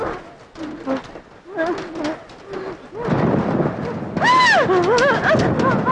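Heavy rain falling, with a rumble of thunder building from about two and a half seconds in. Over it, a dog barks repeatedly, loudest about two-thirds of the way through.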